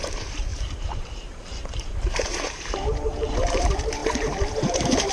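A hooked fish splashing and thrashing at the water's surface while a spinning reel is cranked, the reel's steady whir starting about halfway through.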